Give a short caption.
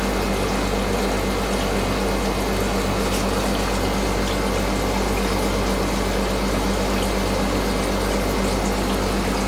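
Steady trickling and bubbling of water in aquarium tanks, with a steady low hum underneath.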